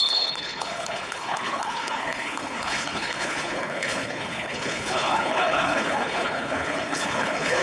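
A referee's whistle blows once at the start, a high, steady tone for about half a second, stopping the action. Then comes the murmur of voices in a large hall with scattered sharp knocks.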